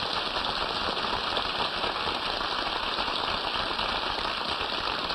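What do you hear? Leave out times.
Studio audience applauding steadily on a 1949 radio broadcast recording.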